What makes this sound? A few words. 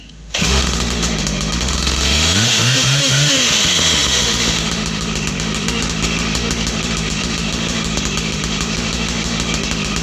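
chainsaw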